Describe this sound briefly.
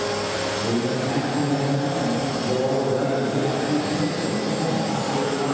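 Small radio-controlled helicopter hovering low, a steady whir of its motor and rotor blades.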